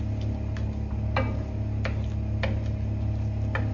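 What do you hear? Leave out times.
Wooden spoon stirring a thick paste in an enamelled cast-iron pan, knocking and scraping against the pan in irregular clicks.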